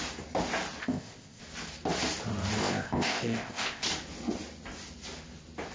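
Gloved hand rummaging through wood-shaving and shredded-paper bedding in a plastic tub: irregular rustling and scraping, with a few sharp knocks against the tub's plastic sides.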